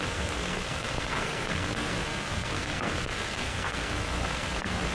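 A steady hiss over a low hum, with a handful of scattered sharp clicks, the loudest about three seconds in and near the end.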